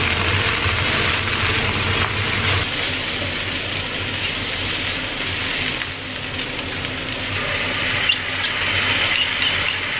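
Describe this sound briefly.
Chicken, egg and rice-noodle stir-fry sizzling steadily in a frying pan as it is stirred and tossed with a spatula, with a few sharp ticks of the spatula against the pan.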